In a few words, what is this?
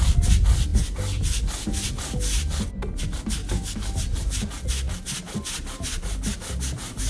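scrubbing brush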